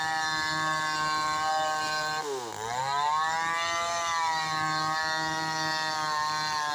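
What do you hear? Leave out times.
Stihl 070 two-stroke chainsaw ripping a waru log lengthwise at high revs.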